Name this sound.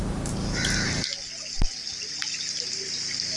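outdoor ambience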